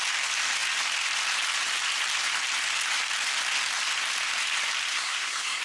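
Studio audience applauding steadily, easing off near the end.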